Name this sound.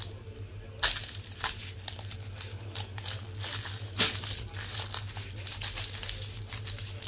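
foil wrapper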